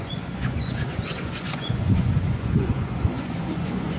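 A bird calling: a quick upward-sweeping chirp twice, with a few short high notes between, over a low steady background rumble.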